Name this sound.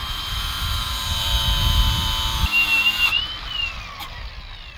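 power saw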